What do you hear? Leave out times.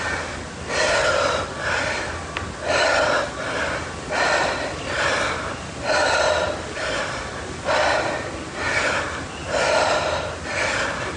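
A woman breathing hard and rhythmically while doing weighted squat-and-twist reps.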